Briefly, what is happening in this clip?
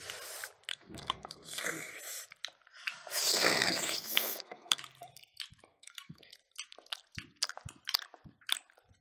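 Close-miked chewing and mouth sounds of people eating smoked pork and rice with their hands: many sharp crunching clicks and smacks.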